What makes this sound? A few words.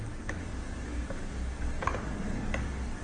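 computer mouse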